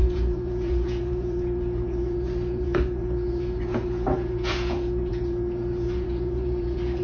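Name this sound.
spoon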